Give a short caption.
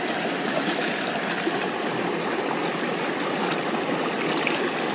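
Mountain stream running steadily, a continuous rush of water.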